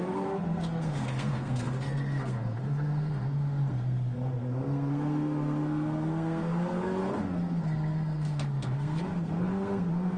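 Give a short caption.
Rallycross car's engine heard from inside its stripped, roll-caged cabin under racing load, its pitch rising and dropping again and again through gear changes and corners.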